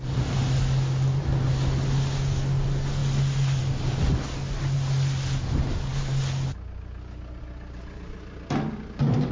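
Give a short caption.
Yamaha outboard motor running at a steady speed.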